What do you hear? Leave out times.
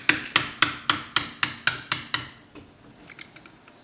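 Screwdriver knocking and prying wheel weights off a car wheel's rim: sharp metal strikes coming in quick bursts of several, with pauses between.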